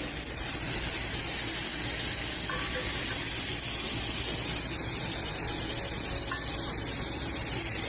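Thin slices of fatty meat sizzling steadily on a hot tabletop grill plate, with a couple of faint clicks, about two and a half and six and a half seconds in.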